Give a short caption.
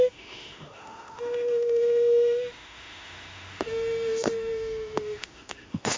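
A child humming three long, steady notes.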